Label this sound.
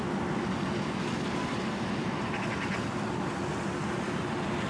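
ship engine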